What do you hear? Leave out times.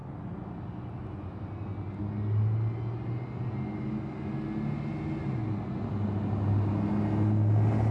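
A motor vehicle passing by.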